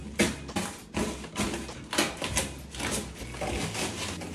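Masking tape and plastic sheeting being peeled off painted cabinet frames: a run of irregular ripping and crinkling rustles.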